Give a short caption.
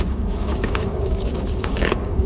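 Bubble wrap being slit with a knife and pulled apart by gloved hands: plastic crinkling and tearing, with a few sharp snaps.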